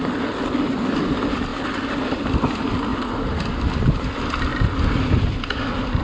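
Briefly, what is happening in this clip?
Mountain bike rolling fast over a dirt trail, with wind buffeting the microphone.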